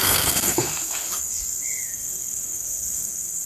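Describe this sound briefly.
A fishing rod being cast with its reel.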